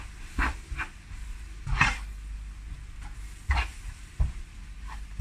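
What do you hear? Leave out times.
Curry powder mixture sizzling faintly in a non-stick frying pan as a plastic spatula stirs it, with scattered scrapes and knocks of the spatula against the pan.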